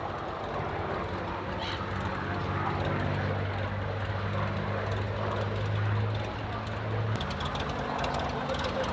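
Aviat A-1C Husky floatplane's piston engine and two-blade propeller running at low power as it taxis on the water, a steady drone. The note changes about seven seconds in.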